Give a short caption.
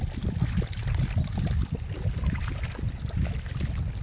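Wind rumbling on the microphone, with faint trickling and splashing of shallow water.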